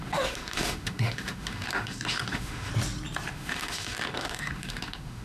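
Thin plastic packet crinkling and rustling as fingers open it and pinch out powder, in irregular small crackles and clicks.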